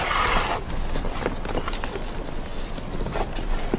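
Irregular knocks and scrapes of hand tools working hard rock and loose rubble, with a hiss in the first second.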